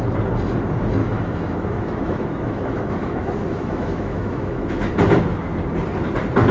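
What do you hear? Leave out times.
Keio 8000 series electric train with Hitachi SiC inverters running at speed, heard from inside the car: a steady rumble of wheels on rail with a few sharp rail-joint clacks.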